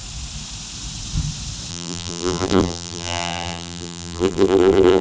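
Plastic motor-oil bottle being handled after pouring into the engine: a sharp knock about halfway through, a brief rustle, then a fast run of plastic clicks and rattles near the end, with one more loud click at the close.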